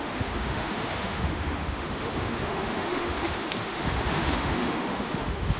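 Small waves washing against rocks below a seawall, with wind buffeting the microphone in an uneven low rumble and a few faint ticks.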